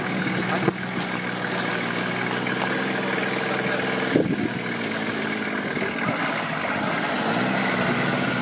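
Nissan Patrol 4x4 engine idling steadily, with two short knocks, the louder one about four and a half seconds in.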